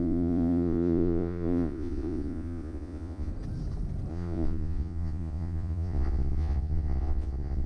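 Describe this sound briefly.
Lexus LC500's naturally aspirated 5.0-litre V8 heard from inside the cabin, accelerating hard up a mountain road.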